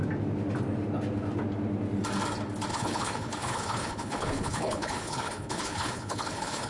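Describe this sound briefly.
Manual chain hoist lowering a truck gearbox.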